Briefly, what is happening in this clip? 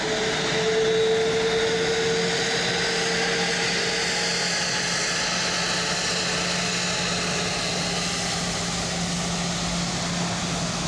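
Jet airliner engines running loud and steady.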